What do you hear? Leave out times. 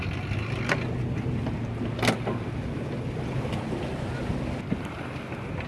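An engine running steadily at low speed.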